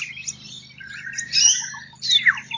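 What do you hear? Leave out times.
Noisy miners calling: a busy run of short chirps and harsh squawks.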